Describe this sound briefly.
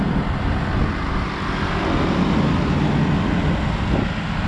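Street traffic heard from a moving road bike: a steady rumble of motor vehicles and rushing noise.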